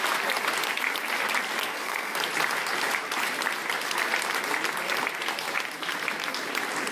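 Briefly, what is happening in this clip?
Audience applauding steadily: dense hand clapping from a large crowd.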